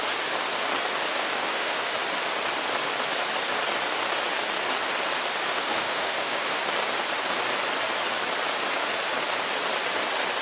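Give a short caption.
Steady hiss of pool water heard through a camera submerged at the bottom of a swimming pool.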